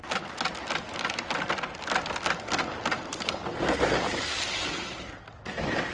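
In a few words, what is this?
trike wheels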